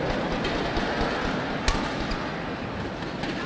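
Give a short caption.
Badminton rackets striking a shuttlecock in a rally: several sharp, crisp hits.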